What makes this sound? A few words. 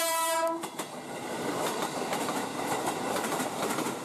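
train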